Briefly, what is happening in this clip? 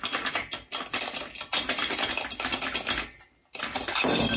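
Cordless impact driver hammering the centre bolt of a flywheel puller, pressing the flywheel off the crankshaft of a 1980 Yamaha Enticer 340 snowmobile engine.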